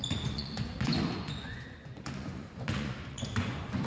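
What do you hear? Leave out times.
Basketball dribbled and bouncing repeatedly on a hardwood gym floor, with sneakers squeaking briefly in short high chirps as players cut and stop.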